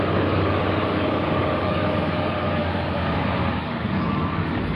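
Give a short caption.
Caterpillar motor grader's diesel engine running steadily under load while the blade spreads gravel.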